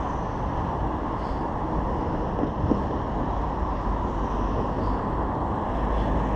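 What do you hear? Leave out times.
Road and traffic noise heard from a moving bicycle in city streets.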